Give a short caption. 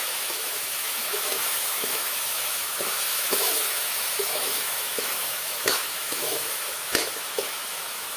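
Vegetable stems and meat stir-frying in a wok: steady sizzling with the clicks and scrapes of a spatula against the pan.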